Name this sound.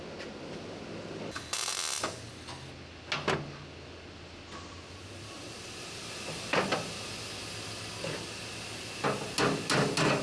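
hammer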